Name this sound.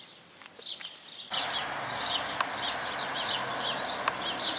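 bird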